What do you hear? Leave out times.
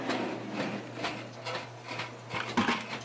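Antique Automatic Electric Washer Co. washing machine running.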